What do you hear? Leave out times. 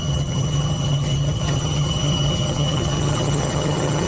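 Harley-Davidson motorcycle engine running on the move, a steady low rumble mixed with wind on the microphone.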